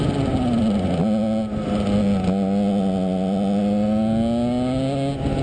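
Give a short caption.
Kart engine heard onboard at speed.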